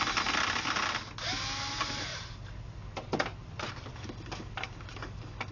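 Cordless drill/driver running in two short bursts in the first two and a half seconds, the second with a whine that rises and then falls, as it backs a screw out of the printer's metal frame. After that come scattered light clicks and knocks of plastic parts and wires being handled.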